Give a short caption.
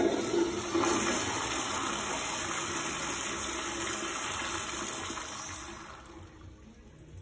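Commercial flushometer-valve toilet (an American Standard Madera bowl) flushing.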